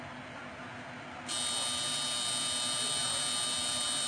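A machine switches on abruptly about one and a half seconds in and runs on with a steady high whine over a hiss.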